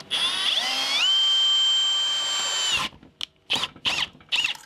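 Power drill boring into a plastic junction box: the motor whines up in pitch, runs steadily for about two seconds and stops about three seconds in. A few short scrapes and clicks follow.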